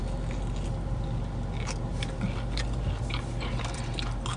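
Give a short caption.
A person chewing a mouthful of Korean corn dog with a crushed Hot Cheetos coating.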